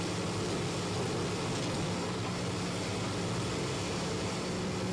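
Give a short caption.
Komatsu hydraulic excavator's diesel engine running steadily under load as its bucket works a pile of broken wall stones.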